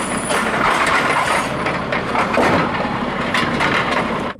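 Automated side-loader garbage truck lifting a wheeled trash cart with its mechanical arm: a steady mechanical noise with scattered clatter and clicks, which cuts off abruptly near the end.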